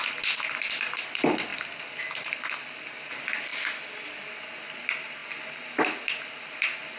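Urad dal, mustard seeds and cumin frying in a spoonful of hot oil in a small pan, a tadka tempering: a steady faint sizzle with sharp crackling pops. The pops come thick in the first two seconds, then thin out to one every second or so.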